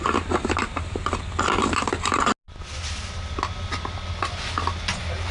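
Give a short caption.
Sticky crackling and squelching clicks as Yupi gummy candy is forced through a clear plastic meat grinder and pulled out as paste, over a steady low hum.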